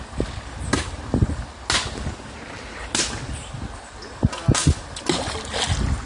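A series of irregular sharp knocks and clacks, about a dozen spread over several seconds, bunched closer together in the second half.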